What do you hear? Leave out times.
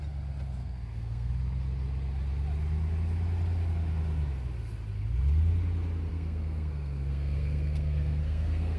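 Land Rover Discovery 2's engine working as it crawls over rocks, revving up and easing off several times, its pitch rising and falling.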